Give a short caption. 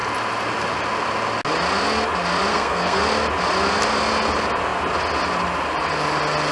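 Car engine and road noise heard from inside the cabin while driving slowly, the engine pitch rising and falling with throttle and gear changes.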